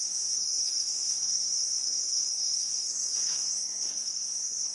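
Steady, high-pitched drone of insects in the forest, unbroken throughout, with a couple of faint handling noises.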